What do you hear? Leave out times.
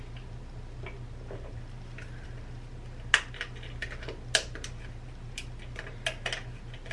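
Plastic cap of a cough-syrup bottle being twisted open by hand.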